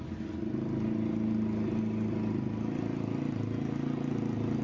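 Pitgang 140XD pitbike's four-stroke single-cylinder engine running steadily on its first start after assembly.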